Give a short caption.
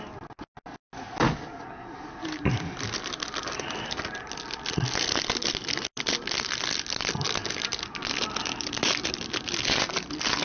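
Plastic wrapper of a football trading card pack being torn open and crinkled by hand, a dense run of crackling and rustling through most of the clip, after a few lighter handling sounds and a single click from the emptied cardboard box.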